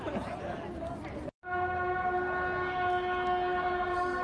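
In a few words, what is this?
tone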